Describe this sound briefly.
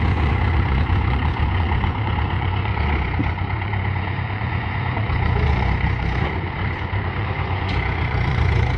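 Diesel engines of a Mahindra farm tractor and a JCB backhoe loader running together with a steady low throb.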